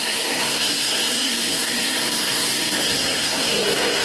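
Bauer electric heat gun running steadily, its fan blowing a constant hissing rush of hot air onto a car badge to soften the badge's adhesive.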